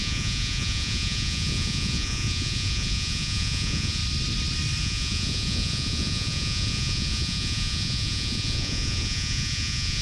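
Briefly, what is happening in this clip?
Zipline trolley pulleys running along a steel cable.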